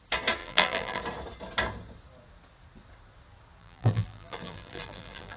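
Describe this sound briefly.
Cut raw potato fries tumbling from a bowl into an air fryer basket.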